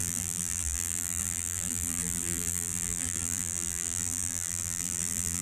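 Steady outdoor ambience: a continuous low rumble with a constant high-pitched drone above it.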